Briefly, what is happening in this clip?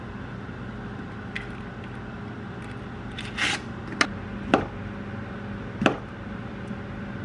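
A kitchen knife knocking on a wooden cutting board and dishes clinking as cherry tomatoes are cut and set out in a salad bowl.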